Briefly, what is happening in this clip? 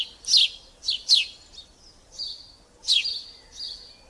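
A bird chirping: repeated short, sharp, high chirps in quick runs with brief pauses between them.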